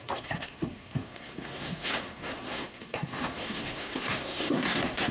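Cardboard box being handled: scattered rustles and scrapes of the flaps, with a few light knocks.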